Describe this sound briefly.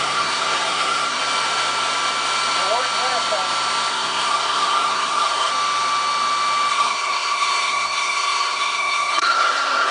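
Steady whir of fans and rushing air from a powered-up MH-60 Jayhawk helicopter.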